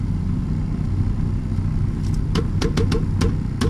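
Steady low vehicle rumble, as of a car driving. From about two and a half seconds in comes a quick run of about six sharp clicks or knocks within a second and a half.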